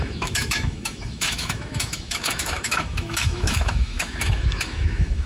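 A fast, irregular run of sharp metallic clicks and snips as the overhanging sheet-metal edge of the new roof panels is trimmed off.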